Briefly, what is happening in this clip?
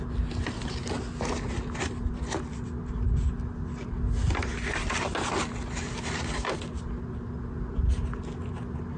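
VHS tapes in plastic cases and their paper inserts being handled: irregular clicks, taps and rustling of plastic and paper.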